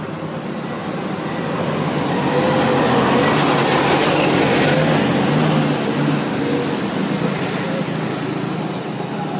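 A road vehicle driving past, its engine and tyre noise swelling to a peak about three and a half to four and a half seconds in and fading away again.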